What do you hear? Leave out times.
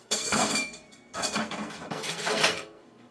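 Metal air fryer mesh tray and spatula clattering and scraping, in two loud stretches.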